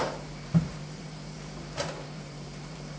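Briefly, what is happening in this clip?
Fridge vegetables being handled.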